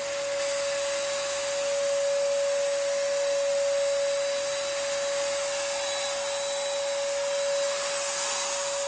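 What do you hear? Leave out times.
HVLP turbine paint sprayer running steadily while spraying Plasti Dip, a constant whine over the hiss of air.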